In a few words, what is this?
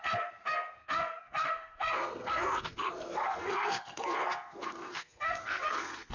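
dog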